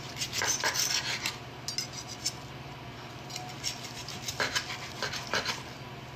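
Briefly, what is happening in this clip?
Kitchen knife and fork cutting cooked chicken on a cutting board: scattered clacks and scrapes of the metal blade and tines against the board.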